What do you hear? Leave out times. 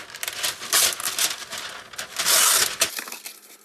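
Parchment paper being pulled off its roll and handled, crinkling and rustling loudly in bursts.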